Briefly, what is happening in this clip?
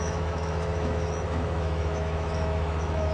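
Diesel engine of earthmoving equipment running steadily while working.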